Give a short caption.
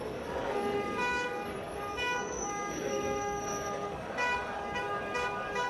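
Car horns honking in a series of held blasts over the steady noise of a crowd's voices.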